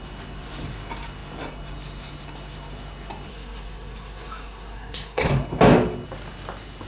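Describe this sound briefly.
A plate being rubbed dry with a cloth, faintly.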